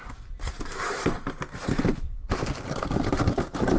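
Cardboard scraping and rustling as sealed hobby boxes are slid out of a corrugated cardboard shipping case, with a sharp knock about a second in and a louder knock near the end as a box is set down on the stack.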